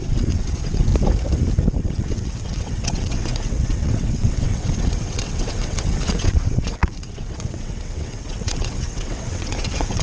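Wind buffeting the microphone of a mountain bike riding down a dirt singletrack, with the tyres rolling over the trail and scattered clicks and knocks from the bike over bumps. A sharp knock comes about seven seconds in, after which the rumble is quieter.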